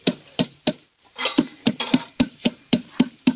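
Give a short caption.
Hand masher pounding chopped apples in an aluminium pot.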